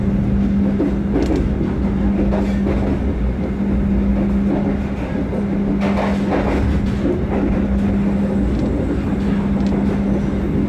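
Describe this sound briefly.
Passenger train running at speed, heard from inside the coach: a steady rumble of wheels on rail under a steady hum, with occasional clicks and knocks over the rail joints.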